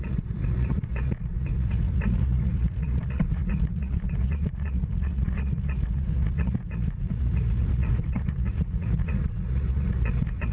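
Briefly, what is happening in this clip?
Microlight trike's engine and pusher propeller running steadily while the trike rolls across a grass field.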